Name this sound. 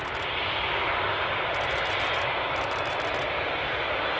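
jet engine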